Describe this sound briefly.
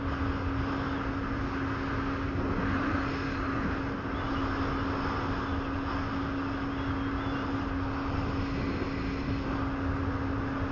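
Jet ski engine running at a steady speed, a constant hum under a broad rush of wind and water noise.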